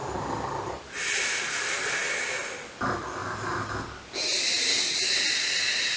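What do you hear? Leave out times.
A person snoring: low rasping snores alternate with long hissing breaths, about three snores and two hisses.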